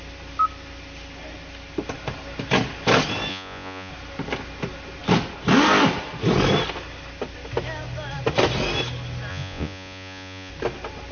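Short bursts of audio from the car stereo's speakers, with speech-like fragments that start and stop as the radio head unit is switched between sources and stations, over a steady low hum.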